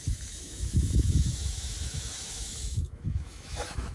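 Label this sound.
pouring grain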